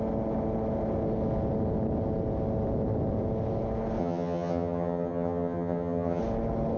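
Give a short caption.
Paramotor engine and propeller running steadily.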